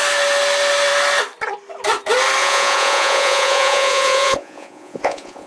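Electric blender motor running steadily under the load of ghee and powdered sugar being creamed. It stops about a second in, gives a couple of brief pulses, runs again for about two seconds, then cuts off, followed by a few light clicks.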